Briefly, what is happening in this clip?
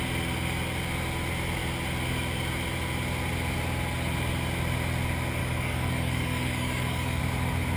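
Light aircraft's piston engine and propeller droning steadily, heard from inside the cabin of a skydiving jump plane in flight.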